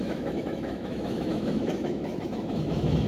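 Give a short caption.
Union Pacific diesel locomotives, an SD70AH and a C45ACCTE, rumbling past at the head of a grain train.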